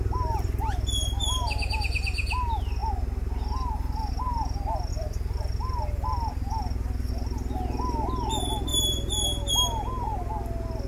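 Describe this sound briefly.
Outdoor wildlife ambience: birds calling over and over in short, rising-and-falling phrases.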